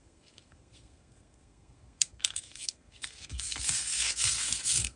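Paper being torn by hand: a few light clicks a little after two seconds in, then a tearing sound lasting about a second and a half near the end.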